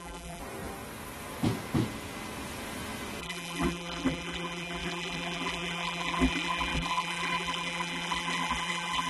Train Station - Nine, 4775-446, Portugal - Train Station - Nine (Portugal)